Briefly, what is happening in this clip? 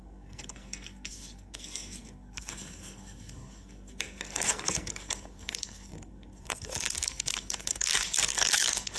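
A foil trading-card booster pack being torn open and crinkled in the hands.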